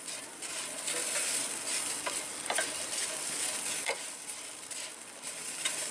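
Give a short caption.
Hash browns sizzling in a frying pan on a portable camp stove, with a metal spatula scraping and tapping the pan as they are stirred.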